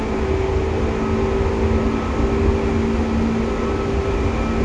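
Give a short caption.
Seibu 2000 series electric train running, heard from inside the car. There is a steady low rumble from the wheels and running gear, and a whine from the motors and gearing that climbs slowly in pitch as the train picks up speed.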